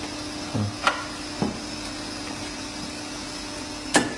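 Steady low machine hum over background noise, broken by a few sharp clicks and knocks, the loudest near the end.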